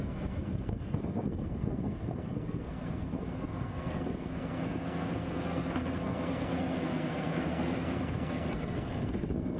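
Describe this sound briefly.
Diesel engine of an old Isuzu six-wheel dump truck running steadily.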